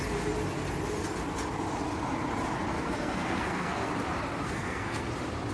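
Steady street traffic noise: the rumble of cars and engines on the road alongside.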